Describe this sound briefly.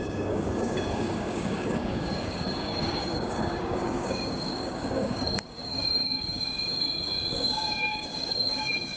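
Passenger train coaches rolling past on curved track, their wheels rumbling on the rails with long, high-pitched squeals from the wheel flanges.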